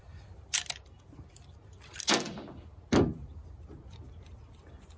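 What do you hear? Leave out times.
Small metal clicks and clinks as a Holley four-barrel carburetor is handled and taken apart on a steel tailgate.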